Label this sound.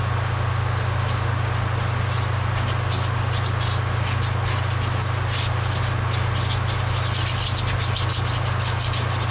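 paintbrush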